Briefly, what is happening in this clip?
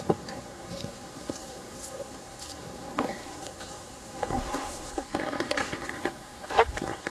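Cucumbers being handled and trimmed with a knife: irregular sharp clicks and taps of the blade and the cucumbers knocking about. There is also rustling as cucumbers are taken from a plastic bucket.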